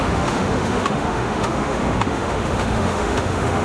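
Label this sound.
horse hooves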